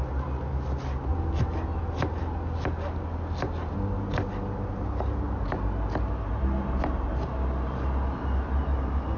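About seven sharp knocks at uneven intervals, roughly one every half second to second, over a steady low hum.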